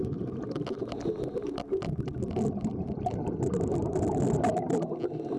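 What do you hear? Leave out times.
A diver's breathing regulator underwater.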